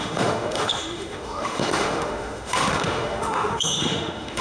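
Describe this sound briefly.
Badminton rally: sharp cracks of racquets striking the shuttlecock at irregular intervals, with short high squeaks of shoes on the wooden court floor, echoing in a large sports hall.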